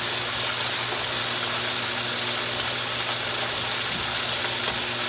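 Bacon strips frying in a skillet: a steady sizzle with a few faint pops.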